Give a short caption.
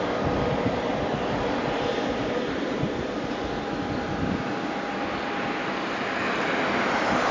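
Jet aircraft engines running on the ground at an airport: a steady whine over a low hum.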